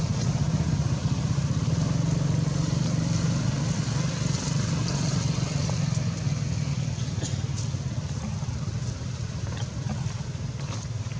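A steady low engine drone, like motor traffic running nearby, easing off slightly towards the end. A few faint clicks are heard over it.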